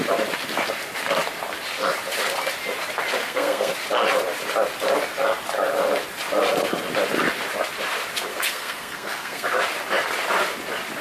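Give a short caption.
A litter of puppies growling and squealing in short bursts as they play tug-of-war over towels.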